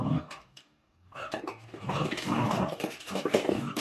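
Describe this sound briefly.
Two small poodle-type dogs play-growling and grumbling in short bursts as they wrestle.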